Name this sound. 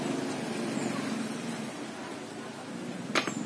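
table saw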